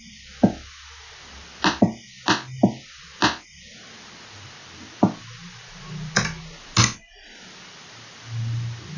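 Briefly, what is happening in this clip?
Computer mouse and keyboard clicks: about a dozen sharp, separate clicks, some in quick pairs.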